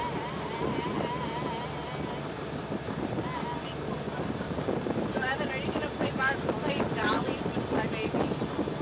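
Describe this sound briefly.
Steady engine drone mixed with wind buffeting the microphone, with voices of people close by.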